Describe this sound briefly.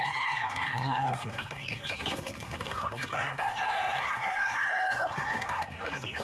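Chickens clucking and calling as they crowd a feeder.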